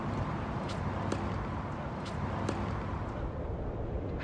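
Tennis rally on a hard court: sharp pops of the ball struck by racquets and bouncing, a few per second apart, the loudest about one and two and a half seconds in, over a steady low rumble.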